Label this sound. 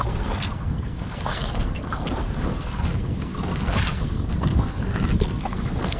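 kayak paddle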